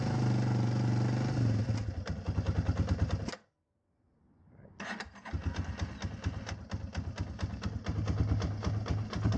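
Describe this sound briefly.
Yamaha Warrior 350's single-cylinder four-stroke engine running, with the choke off.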